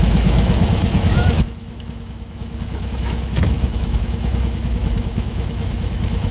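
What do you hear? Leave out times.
Diesel railcar engine running, a deep pulsing rumble.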